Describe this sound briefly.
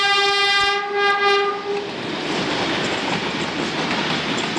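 PHA-20 diesel locomotive sounding its horn as it approaches.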